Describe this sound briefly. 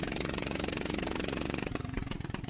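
A 1952 Wisconsin AHHD air-cooled single-cylinder engine drives a Devilbiss air compressor, with steady, rapid, evenly spaced exhaust beats.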